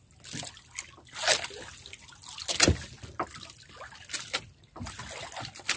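Seawater splashing and trickling in short, irregular bursts at the side of a small outrigger boat, as a fishing handline is hauled in by hand over the gunwale.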